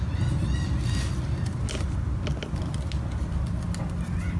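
Mityvac hand vacuum pump being squeezed to draw vacuum on an EVAP purge solenoid, testing that the closed valve holds: a sharp click about two seconds in and a few fainter clicks after, over a steady low hum.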